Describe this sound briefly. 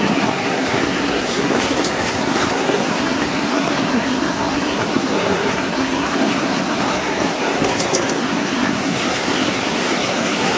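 Shallow rocky stream running and splashing over boulders, a steady rush of water.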